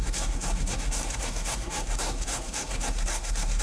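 Carrot grated by hand on a grater: rapid, even back-and-forth scraping strokes, several a second.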